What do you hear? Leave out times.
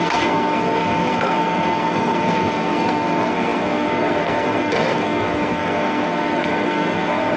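Sliced onions sizzling in ghee in a frying pan as they are browned for fried rice, nearly browned by now. A spatula knocks against the pan now and then, over a steady hum.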